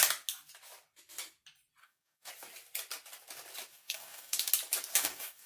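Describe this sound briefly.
Cardboard box and wrapping of tattoo cartridge needles being opened and handled.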